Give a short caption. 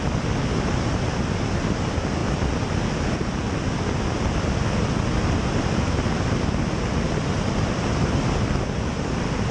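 Loud, steady rush of airflow over an external camera on the tail of a Piper Tomahawk in flight: an even wind noise with no distinct engine tone standing out.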